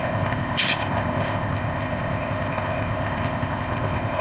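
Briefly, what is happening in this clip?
Milling machine spindle running steadily while a center drill cuts through 1/8-inch steel angle iron into a wooden backing block.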